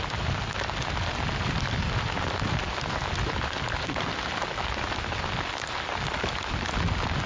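Steady rain falling, a constant hiss dotted with many sharp raindrop ticks.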